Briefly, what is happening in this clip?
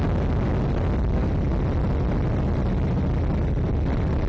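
Yamaha XVS1300's V-twin engine running under way.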